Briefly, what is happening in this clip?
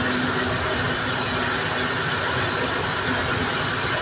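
A steady, even rushing hiss with no clicks or knocks.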